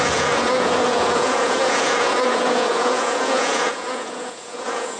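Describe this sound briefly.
Dense buzzing noise texture from an experimental sound-art performance, over a steady hum.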